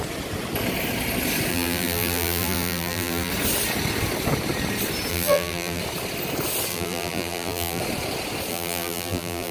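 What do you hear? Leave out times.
Large diesel tour coaches running slowly as they turn and pull past close by, their engines a steady low rumble, with several short air-brake hisses at intervals.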